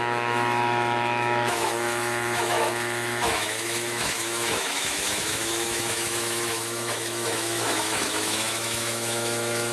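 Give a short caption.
Electric forage chopper-grinder (Trapp) running with a steady motor whine.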